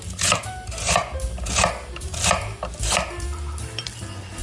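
Chef's knife chopping a celery stalk on a bamboo cutting board: five sharp strikes about two-thirds of a second apart, stopping a little past the halfway point.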